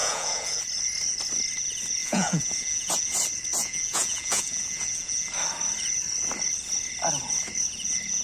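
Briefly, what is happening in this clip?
Night insect chorus of crickets: a steady, high pulsing trill over a lower chirp that repeats in an even rhythm.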